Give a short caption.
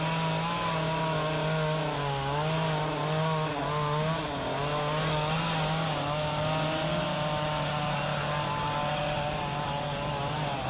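Several two-stroke chainsaws running at once, their pitch rising and falling as carvers work the throttle while cutting wood.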